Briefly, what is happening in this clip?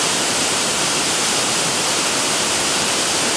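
Steady rush of a waterfall.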